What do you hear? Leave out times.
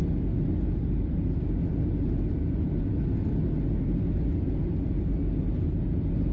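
Boeing 757-200 jet engines spooling up to takeoff thrust and the takeoff roll, heard from inside the cabin.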